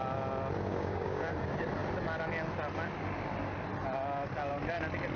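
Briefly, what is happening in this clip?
Street traffic, motorcycles and cars passing along a busy road, as a steady rumble under a man's voice.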